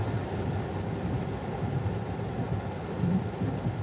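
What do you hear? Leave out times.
Heavy rain falling on a car's roof and windscreen, mixed with the car's engine and tyres on the flooded road, heard from inside the cabin as a steady rushing noise.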